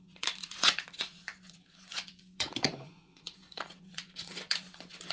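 Packaging crinkling and tearing as a pair of tweezers is worked out of its package, in irregular crackles and snaps.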